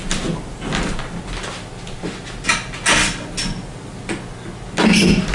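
Scattered knocks, rustles and footfalls of someone moving about and handling things, with a louder knock about four and a half seconds in. No trombone is being played yet.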